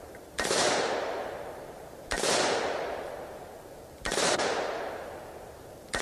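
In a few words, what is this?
gunshot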